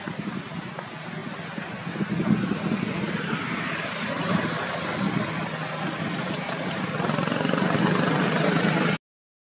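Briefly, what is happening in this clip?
A motor vehicle on the road.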